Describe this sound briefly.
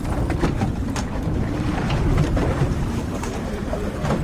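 Wind buffeting the microphone and water slapping against the hull of a small boat at sea, with scattered sharp clicks and knocks.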